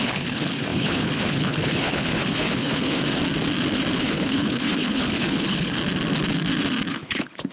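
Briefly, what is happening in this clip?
Wind rushing over the microphone of a handlebar-mounted camera on a road bike ridden at speed, a loud steady rush.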